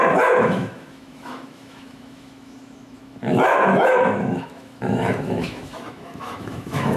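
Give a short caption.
Afghan Hound puppy barking in separate bursts.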